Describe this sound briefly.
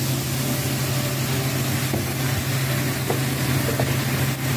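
Sauce slurry poured into a hot wok of stir-fried vegetables, sizzling on contact.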